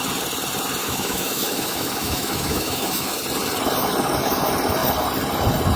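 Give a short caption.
Power tools grinding brass razor handle scales in a run of short clips. A steady abrasive grinding hiss from a sanding belt against the brass comes first.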